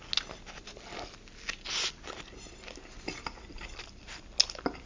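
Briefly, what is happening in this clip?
Close-miked chewing of a bite of meatball sandwich on an Italian roll.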